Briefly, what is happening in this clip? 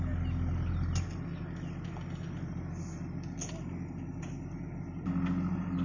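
JCB backhoe loader's diesel engine running as it works the earth, its note stepping up and down as the revs change.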